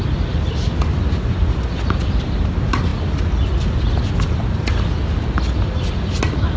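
Tennis rally on a hard court: a handful of sharp pocks of the ball off rackets and the court, the loudest about three seconds in, over a steady low rumble.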